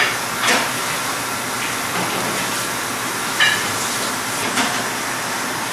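Steady background hiss of a commercial kitchen, with a few short light clinks of metal tweezers against a china plate as a dessert is plated.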